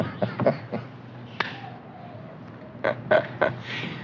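A man chuckling in short breathy bursts that die away about a second in, then another brief chuckle near the end.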